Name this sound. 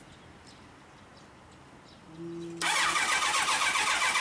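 motorcycle starter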